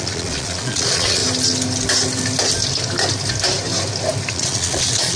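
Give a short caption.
Egg white poured into a hot oiled wok sizzles.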